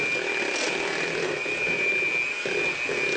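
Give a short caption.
Electric hand mixer running steadily with a high whine, its beaters mashing boiled potatoes in a metal bowl.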